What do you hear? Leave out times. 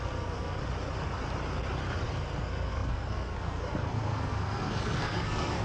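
Steady running noise of a Honda Beat scooter heard from the rider's seat, mixed with the surrounding car and motorbike traffic. The noise is heaviest in a low rumble and holds even.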